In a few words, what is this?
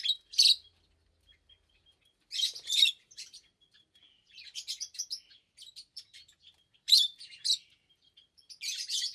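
parrot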